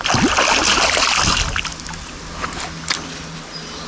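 A hooked brown trout splashing at the river's surface as it fights the line: a run of loud splashes in the first couple of seconds, softer water movement, then splashing again at the end.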